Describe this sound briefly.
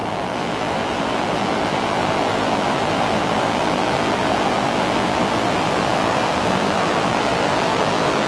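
Steady rush of river water pouring over a low-head dam spillway.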